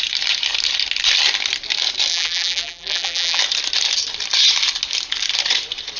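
Foil trading-card pack wrapper being torn open and peeled back off a stack of cards, crinkling and crackling, with a short lull about two and a half seconds in.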